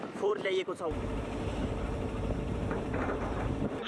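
Heavy earthmoving machinery running, its diesel engine a steady low rumble with a constant hum; it starts about a second in and cuts off suddenly near the end.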